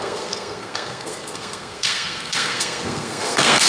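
Kendo bout on a wooden floor: two sharp knocks about two seconds in, then near the end a sudden loud clash of bamboo shinai and stamping feet as the fighters close in. A shouted kiai starts at the very end.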